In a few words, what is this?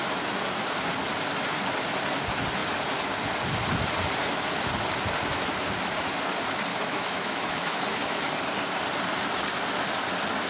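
waterfall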